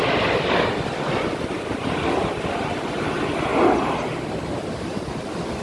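Aircraft flying over, a rushing noise that swells near the start and again about three and a half seconds in, then eases off.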